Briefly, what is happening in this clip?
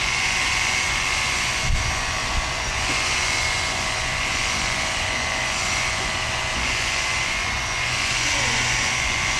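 Corded electric horse clippers running with a steady motor hum as they trim the hair on a horse's head around the ears and forelock.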